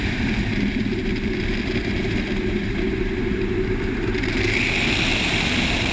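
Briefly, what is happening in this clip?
Automated car wash tunnel machinery running steadily, with rotating brushes turning.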